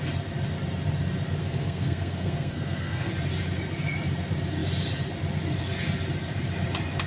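Steady low mechanical drone from running machinery, with a couple of short metallic clicks near the end.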